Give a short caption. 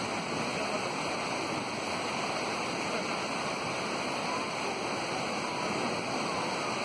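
The Rhine Falls, a broad river waterfall, pouring over rocks: a steady, unbroken rush of churning white water.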